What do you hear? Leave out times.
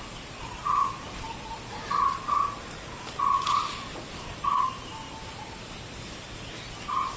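A bird calling faintly.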